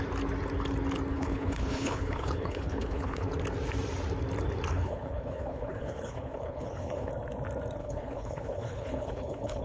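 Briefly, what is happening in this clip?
Dogs eating soaked kibble from bowls: wet slurping and lapping with many small clicks of teeth and kibble against the bowls, over a steady low hum.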